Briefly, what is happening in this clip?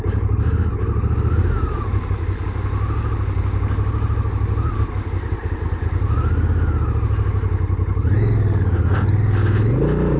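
Honda Africa Twin CRF1000L's parallel-twin engine running at low revs with a steady pulse.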